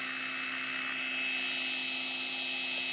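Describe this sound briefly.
Align T-Rex 550E electric RC helicopter in flight: the buzz of its spinning rotors under a high electric-motor whine, the tone shifting as it passes and turns.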